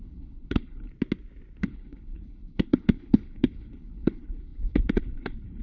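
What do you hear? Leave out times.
Fireworks display.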